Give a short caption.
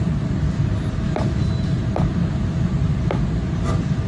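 A stylus tapping on a tablet's touchscreen: seven sharp, irregularly spaced clicks as a word is typed on the on-screen keyboard.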